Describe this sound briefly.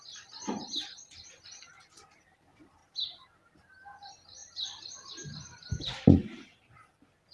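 Whiteboard marker squeaking on the board in about six short stretches as numbers are written, with light knocks of the marker tip between them.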